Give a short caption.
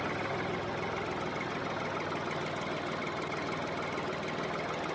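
Tractor engine running steadily at a low idle-like chug. It is a recorded engine sound rather than the toy itself, which is pulled along by a string.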